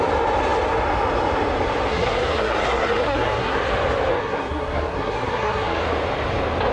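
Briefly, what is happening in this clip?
Jet aircraft engines swelling to a loud, steady rumble and easing again, over the low running of the dump truck's diesel.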